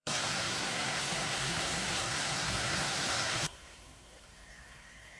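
Fire hose nozzle spraying a water jet: a loud, even hiss that starts abruptly after about a second of silence and cuts off suddenly about three and a half seconds later, leaving a much quieter background.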